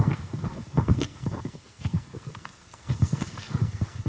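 Irregular soft knocks and clicks of handling noise on a microphone as it is picked up and moved between speakers.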